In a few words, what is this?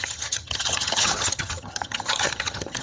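card pack wrapper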